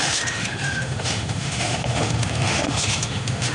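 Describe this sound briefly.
Steady low outdoor background rumble, with scattered light rustles and taps from a hand handling potted strawberry plants.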